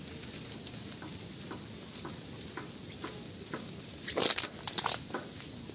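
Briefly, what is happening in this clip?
Rain pattering on an umbrella overhead.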